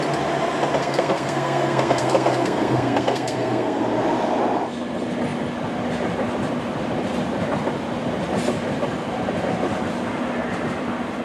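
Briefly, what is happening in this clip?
Diesel passenger train running past.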